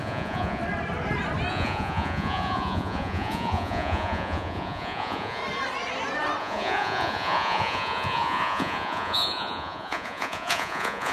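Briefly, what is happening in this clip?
Basketball bouncing on a gym floor amid the chatter and voices of a crowd in the stands.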